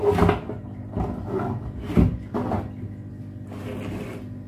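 Large clear plastic water jugs being handled and shifted on a wooden table: a series of irregular hollow knocks and rubs, over a faint steady hum.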